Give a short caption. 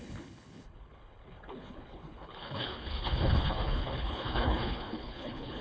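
Water splashing as a child jumps into shallow sea water.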